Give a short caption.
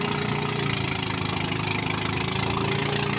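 Engine-driven rice thresher (mesin perontok padi) running steadily as rice stalks are fed into its drum: a constant machine drone with a high hum that wavers slightly in pitch.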